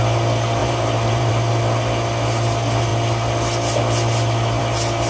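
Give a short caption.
Steady low electrical hum, with a few faint ticks scattered through it.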